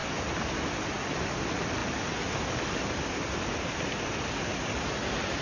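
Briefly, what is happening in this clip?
Water pouring over a low stone weir in a stream, a steady loud rushing splash.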